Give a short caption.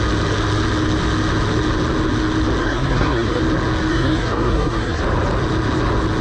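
Rotax 582 two-stroke twin engine of a homebuilt float gyroplane, with its pusher propeller, running at high power on a take-off run across the water.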